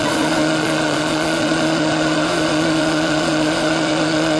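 Hot air rework station blowing steadily, a fan hiss with a low, even hum under it, heating the board at low temperature to free a component.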